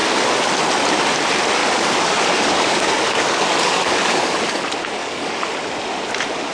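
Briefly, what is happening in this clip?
Mountain stream flowing over rocks.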